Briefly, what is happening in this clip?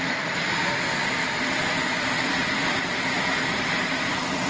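A Eurofighter Typhoon's twin EJ200 turbofans running at low power while the jet taxis, heard from inside the cockpit as a steady rush with a high whine.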